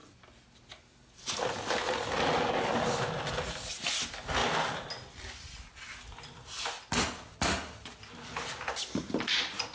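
Hands and tools working at a dirt bike's rear wheel: a couple of seconds of scraping and rustling, some clatter, then two sharp knocks about half a second apart and another a couple of seconds later.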